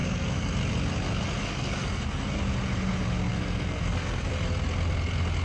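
Diesel pickup truck engines idling close by, a loud, steady low rumble that stays even throughout.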